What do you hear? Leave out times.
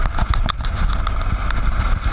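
Dirt bike engine running under way on a rough dirt trail, heard close up from the bike, with many sharp clicks and knocks over the engine sound throughout.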